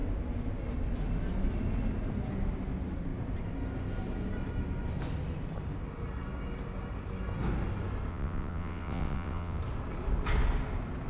"Marché en plein air le samedi après-midi aux temps du COVID19" Soundwalk
Saturday March 28th 2020. Walking San Salvario district and crossing the open-air market of Piazza Madama Cristina
Eighteen days after emergency disposition due to the epidemic of COVID19.
Start at 3:03 p.m. end at 3:35 p.m. duration of recording 31'34''
The entire path is associated with a synchronized GPS track recorded in the (kmz, kml, gpx) files downloadable here: